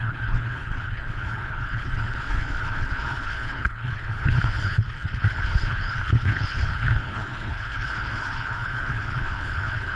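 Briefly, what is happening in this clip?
Wind rushing over the microphone of a camera on a road bike descending at speed, mixed with tyre noise on asphalt: a steady rush with a deep rumble underneath.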